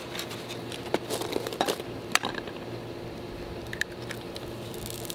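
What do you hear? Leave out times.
An egg being cracked on a frying pan and dropped in.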